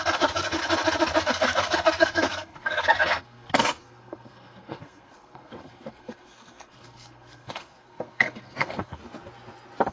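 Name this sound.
wooden parts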